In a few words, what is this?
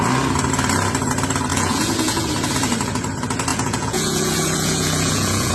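motorbike engine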